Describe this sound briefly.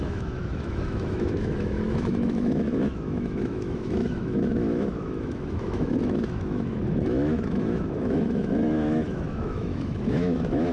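Enduro motorcycle engine under riding load, its revs rising and falling again and again as the throttle is worked.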